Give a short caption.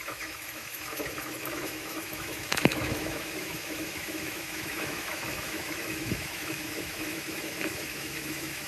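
Bicycle rolling along a paved path: a steady rush of tyre and wind noise with scattered rattling clicks.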